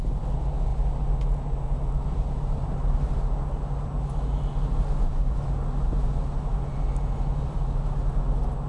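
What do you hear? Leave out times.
The 7.2-litre Chrysler 440 V8 of a 1974 Jensen Interceptor Mk3, fuel-injected, running at a steady engine speed with a deep, even throb, heard from inside the car along with road and tyre noise.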